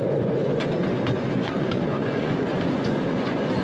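Open-air passenger cars of a miniature park train rolling along the track: a steady rumble with several sharp clicks along the way.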